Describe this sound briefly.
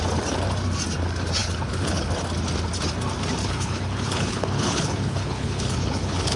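Can-Am Maverick Sport 1000R side-by-side's V-twin engine running with a steady low drone as it drives a bumpy dirt trail, heard from the passenger seat, with wind noise and the rattle of the rough ride over it.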